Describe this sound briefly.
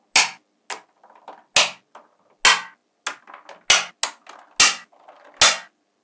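Small magnetic balls clicking as they snap onto each other, one sharp click after another at an uneven pace.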